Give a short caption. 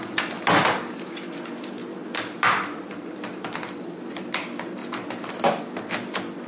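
Hard plastic clicks and knocks of a laptop being turned over on a table and its battery pack fitted into the back: a few separate sharp clicks.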